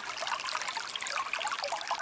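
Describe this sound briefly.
Shallow stream trickling and splashing over stones close by: a steady rush of water full of small splashes.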